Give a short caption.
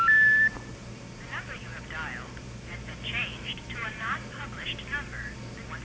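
A telephone keypad dialing a number: seven short beeps.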